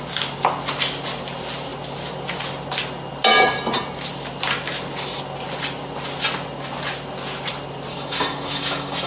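Lidded pot of sweet potato leaf stew simmering on a gas stove: faint scattered pops and ticks over a steady low hum, with one loud ringing clink about three seconds in.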